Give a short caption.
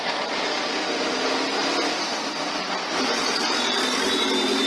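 Road traffic passing close by: a car, a truck and motorcycles running past.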